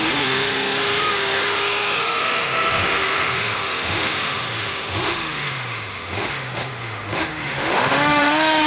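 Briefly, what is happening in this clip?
Snow quad's small engine revving, its pitch rising and falling again and again as it climbs and rides over snow.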